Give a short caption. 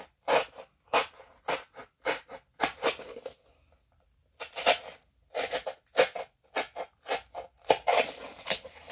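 Sharp knife sawing through corrugated cardboard.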